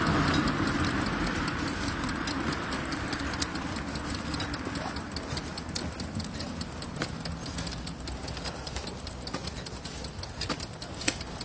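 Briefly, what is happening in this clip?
Continuous light rattling and clicking from a bicycle being ridden.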